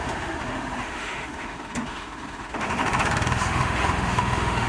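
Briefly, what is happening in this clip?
Massey Ferguson MF 260 tractor's turbocharged diesel engine running steadily under load while it pushes a wheat reaper through the crop.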